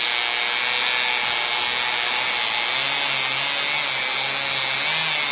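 Chainsaw running steadily while logs are sawn, with a lower drone coming in about halfway through.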